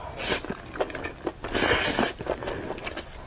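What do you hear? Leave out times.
Close-miked eating sounds.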